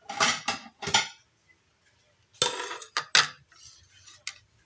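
Kitchen dishes and cutlery clattering: a couple of knocks and clinks in the first second or so, then a louder cluster of clatter about halfway through.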